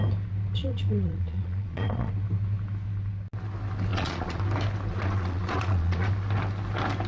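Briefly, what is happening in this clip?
Mussel shells clicking and clattering against each other and the frying pan as they are stirred in a bubbling wine-and-garlic sauce, in quick, irregular ticks over a steady low hum.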